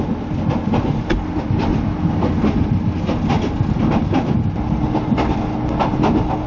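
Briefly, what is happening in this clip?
Diesel multiple unit train heard from on board while running: a steady engine and traction drone with a held tone, and wheels clicking over rail joints.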